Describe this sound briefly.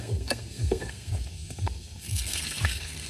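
Premixed two-stroke petrol-oil poured from a plastic bottle through a plastic funnel into a chainsaw's fuel tank. There are a few plastic clicks as the funnel is set in place.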